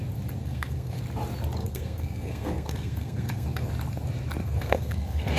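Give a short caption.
Rustling and handling noises with small clicks over a steady low hum.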